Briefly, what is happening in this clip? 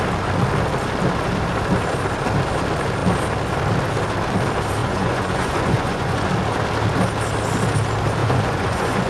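A vehicle driving steadily: a constant low engine hum under a steady wash of road noise.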